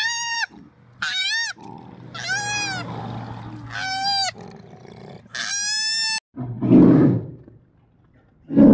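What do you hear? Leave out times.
A string of different animal calls: a short high call.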